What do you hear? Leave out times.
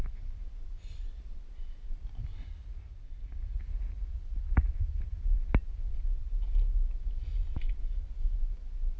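Climbing noise picked up by a body-worn camera.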